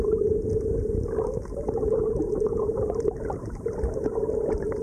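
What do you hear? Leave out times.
Muffled underwater ambience picked up by a submerged camera.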